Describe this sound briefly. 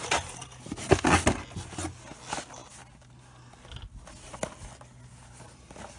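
Cardboard parts boxes being handled and shifted.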